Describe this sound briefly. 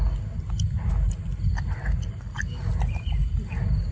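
A macaque chewing soft, juicy fruit: scattered small wet clicks and smacks of its mouth over a steady low rumble.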